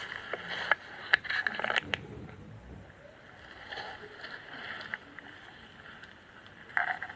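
Handling noise at a body-worn camera: rustling with several sharp knocks about half a second in and again near the end, as a chub is held in both hands and lowered to the water's edge.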